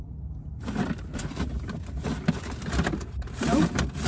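Rummaging through a paper takeout bag and its food containers while searching for ketchup packets. It is a dense run of paper crinkles and small clicks that starts about a second in.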